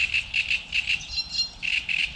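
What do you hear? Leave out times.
Songbirds singing in quick runs of short repeated chirps, with higher whistled notes over them.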